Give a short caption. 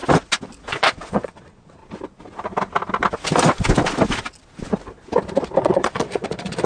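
Hand screwdriver driving screws to fit drawer runners inside a plywood cabinet: irregular scratching, small clicks and light knocks, with a few brief pauses.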